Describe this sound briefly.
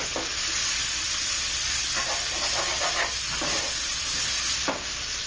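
Sliced onions and bell peppers sizzling in bacon fat in a frying pan.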